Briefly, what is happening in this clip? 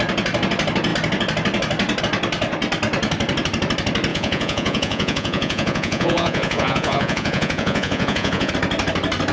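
1936 Allis-Chalmers UC tractor's four-cylinder engine running just after a hand-crank cold start, with a heavy exhaust leak.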